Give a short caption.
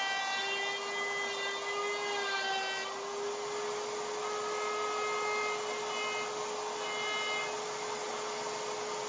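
Table-mounted router spinning up and flush-trimming PVC with a spiral bit whose bearing rides an MDF template: a steady high motor whine over rough cutting noise, its pitch wavering slightly as the bit takes load.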